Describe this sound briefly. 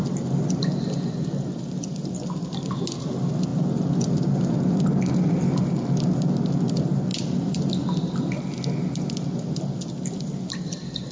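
Designed ambient soundscape: a low hum that swells and fades in slow waves, under scattered drip-like clicks and short, soft high tones.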